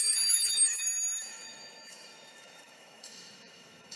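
Altar bells rung at the elevation of the consecrated host: a bright, high ringing that dies away about two seconds in.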